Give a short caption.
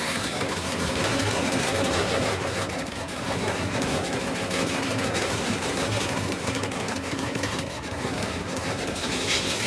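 A machine running with a steady, loud clattering rumble.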